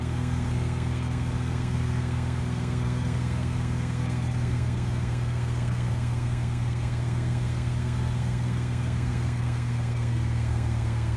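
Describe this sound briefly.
Cessna 180's Continental O-470 six-cylinder engine and propeller droning steadily, heard inside the cabin in flight.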